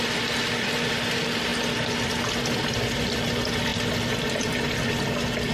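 Chicken stock pouring from a carton into a soup pot in a steady stream, with small splashes and clicks from about two seconds in.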